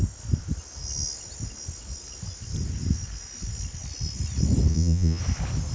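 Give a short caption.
A steady, high-pitched chorus of insects droning without a break.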